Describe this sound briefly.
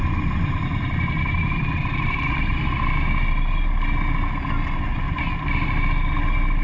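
Several Harley-Davidson police motorcycles' V-twin engines running at low riding speed in a group.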